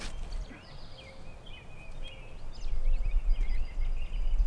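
Wind rumbling on the microphone while small birds chirp repeatedly, with a short swish right at the start as a disc golf drive is thrown.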